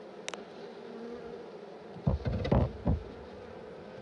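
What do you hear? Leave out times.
Swarm of honeybees buzzing in a steady hum around a hive box, with several knocks and bumps.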